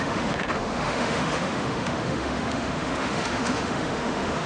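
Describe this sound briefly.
A small rocky stream rushing steadily, with a few short splashes of boots wading through the shallow water.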